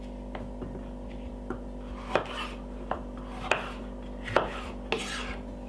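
Kitchen knife chopping a yellow bell pepper on a wooden chopping board: about eight separate knocks of the blade against the board, at an uneven pace.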